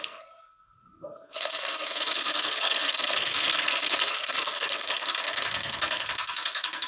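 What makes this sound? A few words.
wood lathe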